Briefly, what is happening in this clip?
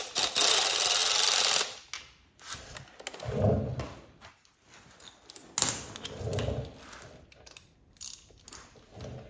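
Hand ratchet wrench clicking in four short runs.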